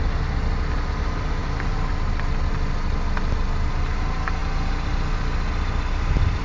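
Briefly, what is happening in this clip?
A vehicle driving, with a steady low rumble of road and engine noise.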